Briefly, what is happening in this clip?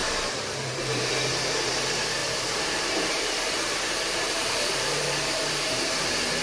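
Handheld hair dryer blowing steadily: a constant, even rush of air.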